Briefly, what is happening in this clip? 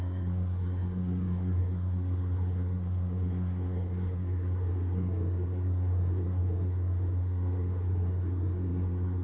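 Turboprop airliner's engines and propellers droning steadily, heard from inside the passenger cabin.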